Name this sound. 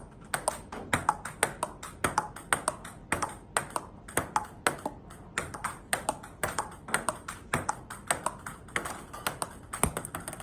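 table tennis ball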